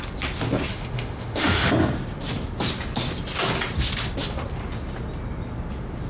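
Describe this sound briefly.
A run of light taps and paper rustles: sticky notes being handled and pressed by hand onto a refrigerator door. The taps come in two clusters.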